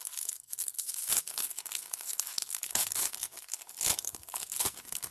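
Foil wrapper of a Topps Update baseball card pack being torn open and crinkled by hand, a steady crackling with many sharp crackles throughout.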